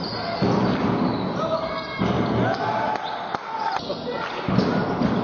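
Live basketball game in a sports hall: a basketball bouncing on the hardwood court amid players' voices calling out, with the hall's echo.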